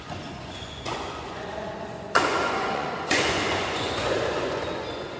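Badminton rackets striking the shuttlecock in a fast doubles rally: three sharp hits about a second apart, the middle one loudest, each echoing around a large hall.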